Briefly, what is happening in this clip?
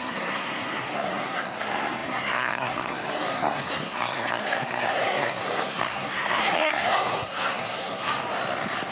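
Radio-control helicopter flying 3D aerobatics: the whine of its rotor and motor rises and falls in pitch as it swoops, flips and passes back and forth.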